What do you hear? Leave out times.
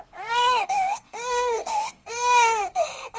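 Two-month-old infant crying in a string of short, repeated wails.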